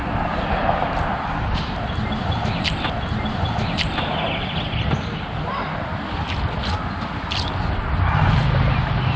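Outdoor ambience on a fishing boat: a steady low rumble of wind on the microphone with a handful of short, light clicks and knocks scattered through. A low steady hum comes in near the end.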